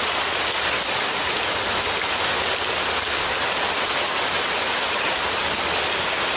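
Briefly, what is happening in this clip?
Steady rain falling, with the ticks of single drops heard through the even hiss.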